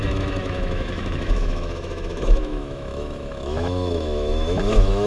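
Aprilia SX 50 moped's 50 cc two-stroke engine running under way; near the end the revs fall and climb again, twice.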